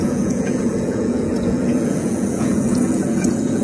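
Water running steadily into a bathroom sink, an even, unbroken noise.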